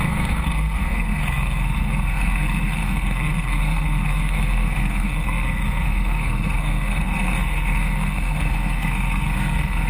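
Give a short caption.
Harley-Davidson Road King's V-twin engine running steadily at cruising speed, mixed with steady wind and road noise on the fender-mounted camera.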